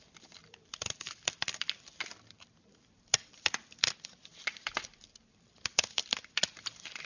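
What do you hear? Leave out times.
A craft knife cutting through a dry, crumbly soap cube with a chalky white crust, made to look like floral foam and gypsum.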